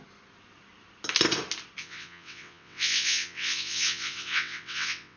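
Hands working a nylon zip tie and the plastic corrugated cable conduit: a sharp knock about one and a half seconds in, then a run of rapid, fine clicking and rustling for the last few seconds.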